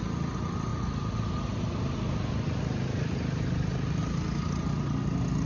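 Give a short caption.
Suzuki scooter riding slowly through city traffic: steady engine and road noise with passing cars and motorcycles.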